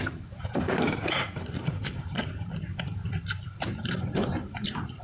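A person chewing mouthfuls of rice and fried barramundi, with light clicks of chopsticks against a bowl and plate and a louder burst of eating noise about half a second in.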